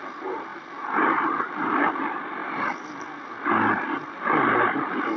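Shortwave voice broadcast on 13685 kHz, played through the XHDATA D-808 portable's speaker. The voice comes in blurred bursts under steady hiss, picked up by an MLA30+ loop antenna with its cable wrapped around the radio's whip.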